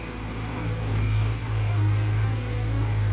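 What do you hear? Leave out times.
Caterpillar 320 GC hydraulic excavator's four-cylinder diesel engine running steadily as the machine digs and swings in the mud, a constant low drone with a few light knocks.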